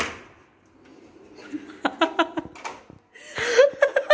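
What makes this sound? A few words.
laughter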